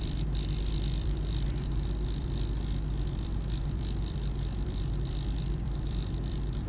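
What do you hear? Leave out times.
Vehicle driving along, heard from inside its cab: a steady low rumble of engine and road noise.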